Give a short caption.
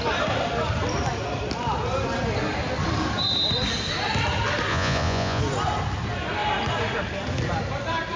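Basketball dribbled on a gym floor, with players and spectators calling out across a large gym.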